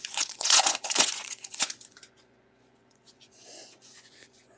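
Foil wrapper of a 2021 Bowman baseball card pack crinkling and tearing open, loud for about two seconds, then much quieter.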